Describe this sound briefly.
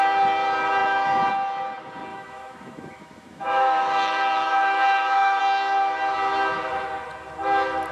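A CSX diesel freight locomotive's air horn sounds the grade-crossing signal: two long blasts, a short one, and a long one. After the horn stops, the low rumble of the locomotive's diesel engine and the train grows steadily louder as it approaches.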